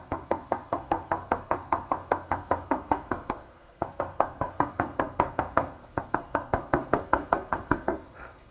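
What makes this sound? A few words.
mallet and chisel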